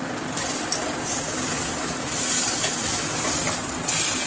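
Uttapams sizzling steadily on a hot tawa over a gas burner. There are a couple of light clicks of the spatula against the pan, one about a second in and one near the end as an uttapam is lifted off.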